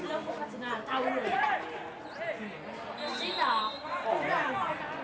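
Several voices talking and calling out at once, in a steady chatter of spectators. A short, high, steady tone sounds a little over halfway through.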